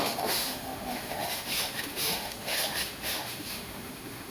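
A metal spatula scraping and stirring chili paste in an aluminium wok, in repeated strokes about twice a second, with a sharp knock of metal on the pan near the start.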